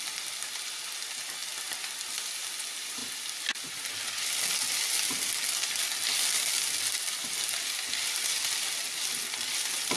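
Diced onion and freshly pressed garlic sizzling in hot olive oil in a frying pan, stirred with a silicone spatula. A single sharp knock comes a little under three and a half seconds in, and the sizzle grows louder after it.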